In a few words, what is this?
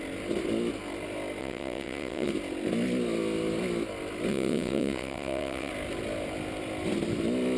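dirt bike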